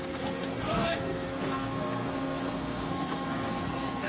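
Baseball players shouting and calling out across the field, with one louder shout about a second in, over a steady mechanical hum.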